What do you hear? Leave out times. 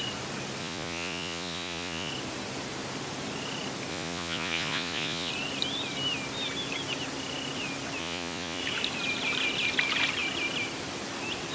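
Birds singing.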